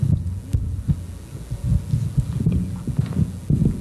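Handling noise of a handheld microphone being passed along: irregular low thumps and bumps with a few sharp clicks.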